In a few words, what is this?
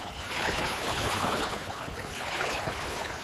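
boat wind and water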